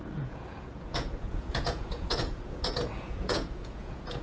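A run of about seven sharp, irregular clicks and taps, typical of plastic game pieces being picked up, turned and set down on a tabletop.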